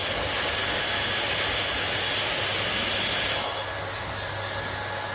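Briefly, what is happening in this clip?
Handheld hair dryer blowing steadily.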